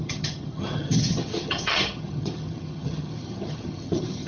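Metal clatter of a throwing hammer and its attached bar being let down onto the gym floor: a couple of light clicks, then a few clanks, the loudest about one and a half seconds in.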